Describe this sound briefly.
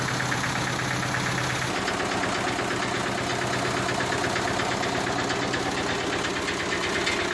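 Vintage Deutz diesel tractor engine running steadily with a fast knocking beat, driving a threshing machine through a long flat belt from its belt pulley.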